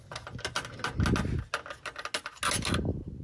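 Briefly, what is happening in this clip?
Irregular small clicks and rattles of a DVD player's plastic tray mechanism being handled and worked apart.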